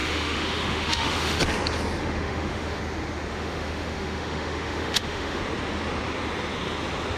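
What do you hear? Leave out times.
Steady rushing outdoor noise of wind and water over open water.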